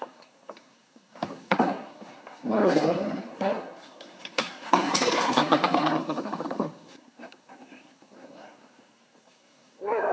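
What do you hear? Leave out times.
Tools being handled and set down on a workbench: a run of knocks, clatter and scraping as an angle grinder with its cord and a steel bar are laid on the bench.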